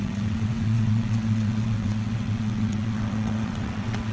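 Steady low mechanical hum of a running machine in the background, even in pitch and level, with a faint click or two.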